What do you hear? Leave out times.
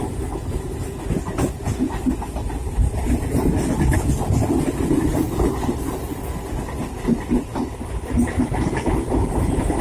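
A 12-coach Bombardier electric multiple unit passing at close range, its wheels clattering over rail joints with many irregular clicks above a steady running noise.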